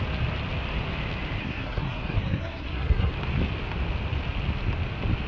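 Wind buffeting the microphone of an action camera on the move, a steady low rumble, over the even hiss of heavy rain and wet road.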